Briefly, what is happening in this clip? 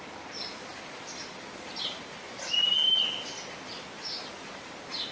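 Small birds chirping over a steady outdoor background hiss.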